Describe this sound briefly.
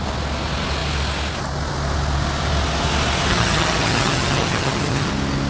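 Steady outdoor rumble of traffic beside an electric railway line.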